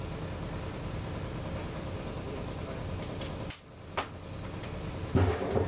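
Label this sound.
carburetor parts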